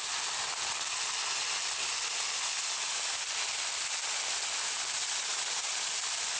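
Thin-shaved ribeye steak sizzling steadily on a hot, oiled Blackstone flat-top griddle: a continuous even hiss of searing meat.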